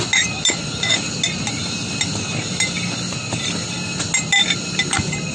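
Spoons clinking against plates: about a dozen short, sharp clinks at irregular intervals, with a small cluster a little over four seconds in.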